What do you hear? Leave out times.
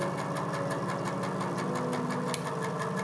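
A steady, machine-like drone with a fast, even pulse underneath and several held tones above it that shift in pitch.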